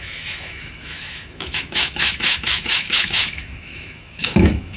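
Kitchen roll rubbed around the inside of an empty Pringles can to wipe it clean: about ten quick scrubbing strokes, roughly five a second, over two seconds. A single dull thump comes near the end.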